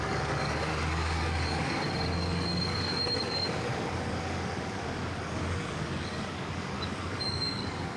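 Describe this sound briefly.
City street traffic: a constant hum of vehicles.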